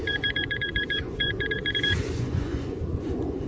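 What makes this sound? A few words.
metal detector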